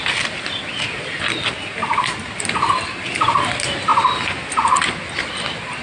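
An animal or bird calling, a short note repeated five times about two-thirds of a second apart, mixed with a few sharp snaps and leaf rustles as chillies are picked from a chilli plant.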